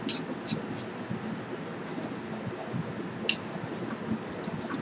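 Large wooden knitting needles clicking and tapping as stitches are worked in super bulky wool yarn: a few short, sharp clicks, the clearest about a third of a second in and about three and a half seconds in, over a low steady hum.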